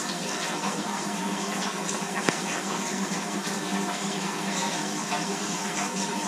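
Steady rush of water in a home aquarium, typical of a filter return stirring the tank, over a constant low hum.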